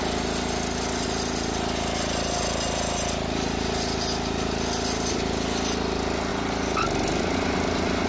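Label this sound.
lawn mower engine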